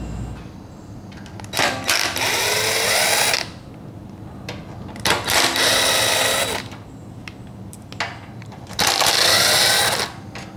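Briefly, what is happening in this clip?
Cordless impact driver backing out the six small valve cover bolts on a small engine.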